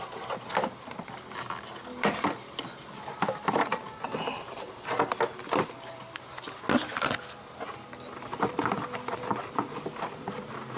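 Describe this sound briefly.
Irregular clicks and knocks of a plastic air filter housing and intake duct being handled and pressed into place by hand, a dozen or so sharp knocks at uneven intervals.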